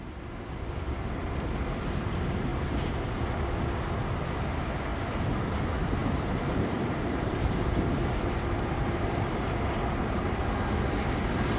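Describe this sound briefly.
Two vintage Victorian Railways diesel-electric locomotives, X class X31 and T class T378, running as they draw a passenger train closer, the engine noise growing louder.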